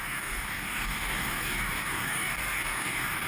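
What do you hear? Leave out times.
Skis hissing and scraping over packed snow, with wind rushing over the microphone.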